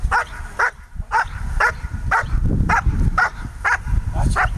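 A German Shepherd dog barking repeatedly and evenly, about two barks a second, at the decoy holding the bite sleeve during Schutzhund protection work.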